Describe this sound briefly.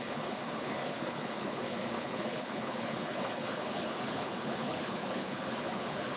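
Steam locomotive boiler blowdown.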